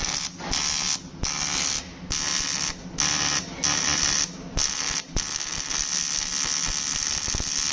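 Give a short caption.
Electric arc welding on an aluminium 6061 bicycle frame: a hissing, crackling buzz over a steady hum.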